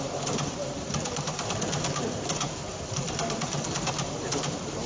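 Meccano programmable mechanical sequencer running on its small electric motor, its metal levers, cams and gears clicking in rapid runs with brief pauses between.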